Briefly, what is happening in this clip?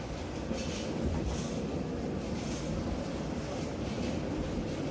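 Tram running along its track, heard from inside the passenger car.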